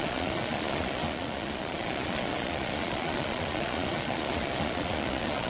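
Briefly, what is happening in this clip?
The Wenatchee River's whitewater rapids rushing steadily, the river running high with spring run-off.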